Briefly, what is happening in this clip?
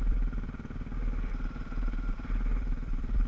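Dirt bike engine running at steady low revs while the bike rolls slowly.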